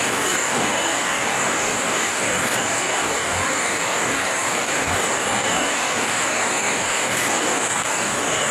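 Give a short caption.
A steady, high-pitched insect drone runs throughout.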